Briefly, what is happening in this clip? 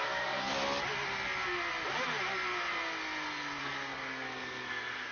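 Ferrari 333SP's 4.0-litre naturally aspirated V12, heard onboard.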